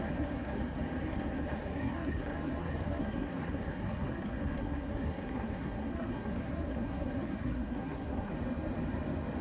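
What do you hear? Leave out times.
Steady flight-deck noise of a Boeing 737-700 taxiing in after landing: a constant rumble and hum from its CFM56-7 engines at idle together with the cockpit air conditioning and equipment fans.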